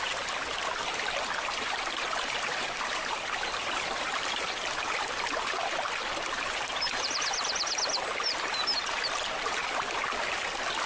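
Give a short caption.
A stream running over stones, a steady babbling and trickling of water.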